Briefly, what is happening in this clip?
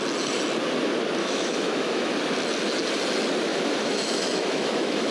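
Steady rush of ocean surf and wind on the microphone.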